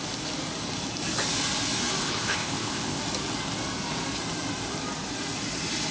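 Thin slices of fatty meat sizzling on a yakiniku table-grill mesh grate over flames, a steady hiss with a couple of faint ticks around the middle.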